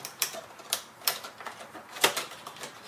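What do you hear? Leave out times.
Small cardboard model-aircraft box being handled and opened by hand.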